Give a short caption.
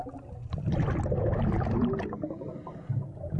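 Scuba breathing heard underwater: a diver's regulator hissing on each inhale, alternating with the low rumbling gurgle of exhaled bubbles, over several slow breaths.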